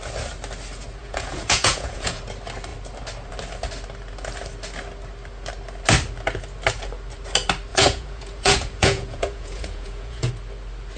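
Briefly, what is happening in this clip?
Plastic snap clips of an HP 15-da laptop's bottom cover popping loose as the cover is pried off: an irregular string of sharp clicks and snaps.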